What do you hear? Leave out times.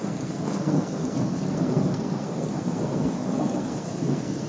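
Heavy rain pouring down in a thunderstorm, heard from under a metal garage roof.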